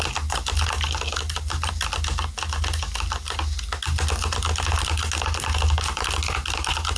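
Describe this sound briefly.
Continuous fast typing on a Keychron K4 Pro mechanical keyboard: a dense stream of key clacks, with a couple of brief pauses.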